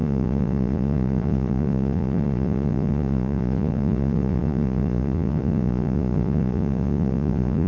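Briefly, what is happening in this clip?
Boeing 787-9's Rolls-Royce Trent 1000 turbofan engines heard from inside the passenger cabin at cruise altitude: a loud, steady, unchanging jet engine and airflow hum, strongest in the low range.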